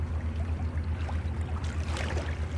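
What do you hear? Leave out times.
Water splashing and trickling against the side of a small boat as a white sturgeon is handled alongside, over a steady low hum with a fast, even throb.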